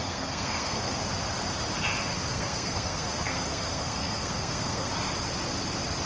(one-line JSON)
{"title": "桃米溪, 埔里鎮桃米里 - In the stream shore", "date": "2016-09-13 21:55:00", "description": "In the stream shore, The frogs chirp\nZoom H2n MS+XY", "latitude": "23.94", "longitude": "120.92", "altitude": "474", "timezone": "Asia/Taipei"}